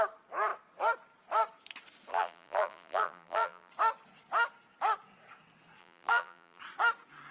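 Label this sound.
dog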